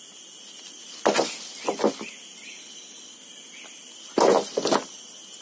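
Freshly sawn bangkirai boards knocking against each other as they are lifted and laid on a pile: a few sharp wooden knocks in two clusters, about a second in and again near four and a half seconds in. A steady high drone of forest insects runs underneath.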